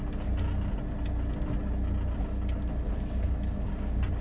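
A steady low motor rumble with a constant hum, the kind a boat's idling engine makes, with scattered light clicks and knocks.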